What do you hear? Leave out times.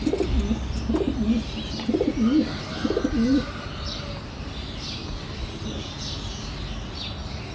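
Domestic chickens clucking and calling in short, scattered notes.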